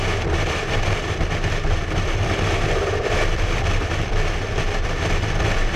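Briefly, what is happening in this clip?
Wind buffeting and road noise at highway speed, with a McLaren MP4-12C Spider's twin-turbo V8 running underneath, heard from a camera mounted on the outside of the open-top car.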